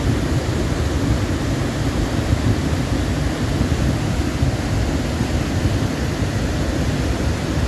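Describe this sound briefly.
Alpine river in flood, a fast, muddy torrent carrying heavy sediment, rushing steadily with a deep low rumble under the hiss of the water.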